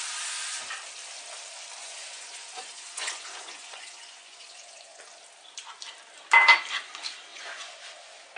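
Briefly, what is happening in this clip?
Chopped onion and carrot sizzling in oil in a frying pan while a wooden spoon stirs them.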